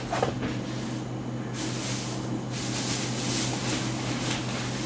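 Rustling and handling noise, a fluctuating hiss like packaging being picked through, with a couple of clicks at the start and a steady low hum underneath.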